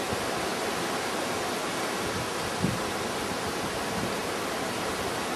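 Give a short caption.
Steady rush of a mountain stream.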